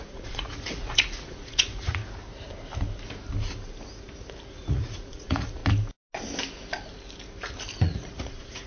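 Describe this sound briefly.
Close-miked eating: a person chewing and biting mouthfuls of biryani rice and meat taken by hand, with irregular wet mouth clicks and smacks over a faint steady hum.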